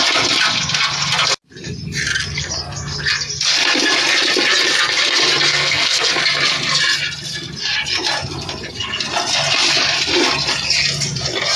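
A hand splashing and sloshing through a shallow pool of muddy water, grabbing at eels and crabs. The splashing cuts off suddenly for a moment about one and a half seconds in, then carries on.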